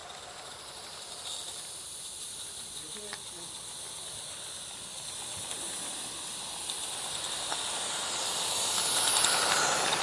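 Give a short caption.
A live-steam garden-scale locomotive hissing steam as its train of wagons rolls along the track.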